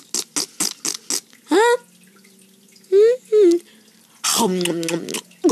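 A person's voice beatboxing and humming. It starts with a quick run of mouth clicks and pops in the first second and a half, then short sliding hummed notes, and a louder, longer breathy vocal sound a little past halfway.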